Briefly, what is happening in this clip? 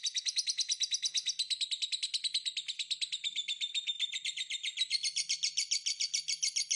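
Fischer's lovebird giving a long, unbroken ngekek: a rapid, evenly spaced run of shrill chattering notes.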